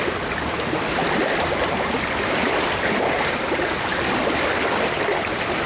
Am Ufer des nach nächtlichem Regens gut gefüllten und aufgewühlten Grenzflusses Our.
At the riverside of the border river Our that is well filled with ruffled water after a rainy night.